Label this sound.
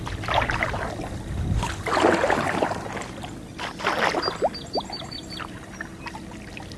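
kayak paddle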